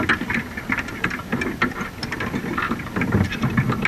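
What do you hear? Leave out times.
Underwater crackling and irregular clicking, heard muffled through a GoPro's waterproof housing, over a dull low rumble of water.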